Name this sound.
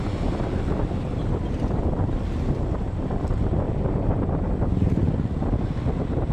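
motorcycle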